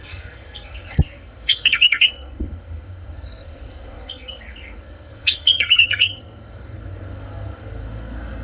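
White-eared bulbul singing two short bursts of quick, clipped chattering notes, about two seconds in and again past the middle, with a few fainter calls between. There is a sharp knock just before the first burst.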